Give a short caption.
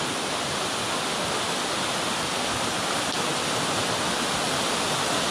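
Steady rush of a waterfall pouring down a cliff into the sea, growing gradually louder as the kayak draws nearer, with a few faint clicks.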